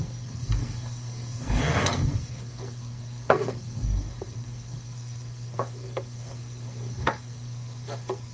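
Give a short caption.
Curtain track parts being handled on a wooden table: scattered clicks and knocks of plastic and aluminium pieces.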